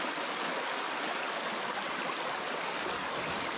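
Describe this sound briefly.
A small stream running: a steady rush of water.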